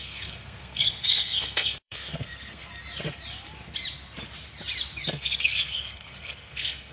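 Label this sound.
animal calls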